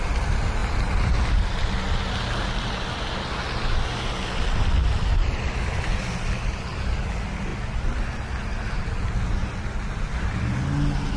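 Wind buffeting an outdoor microphone: a steady rushing noise with uneven low rumble. A faint low hum swells and fades near the end.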